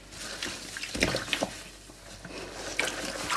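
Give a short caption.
Wet sponge soaked in floor-cleaner solution squeezed again and again, liquid squelching and dripping out in uneven swells.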